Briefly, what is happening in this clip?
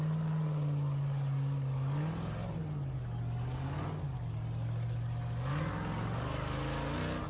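Off-road race buggy engines running hard and revving as the cars climb a rocky hill, the engine pitch rising and falling again and again.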